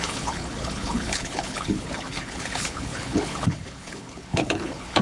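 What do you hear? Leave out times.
Water lapping and trickling against the hull of a small fishing boat, with scattered small clicks and knocks.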